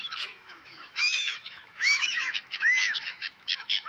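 Gulls calling in short, high, harsh bursts, about a second in, around two seconds in and again near three seconds, one call rising and falling in pitch.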